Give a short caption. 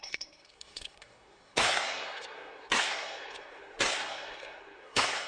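STI Texican single-action .45 Colt revolver: light metallic clicks as cartridges are loaded and the cylinder is turned.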